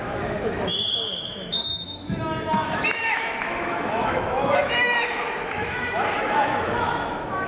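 Referee's whistle, one high blast of about a second, stepping up in pitch partway through, starting the wrestling action from the referee's position. Spectators and coaches shout over it.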